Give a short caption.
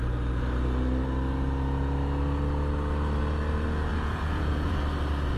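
Motorcycle engine pulling along a mountain road.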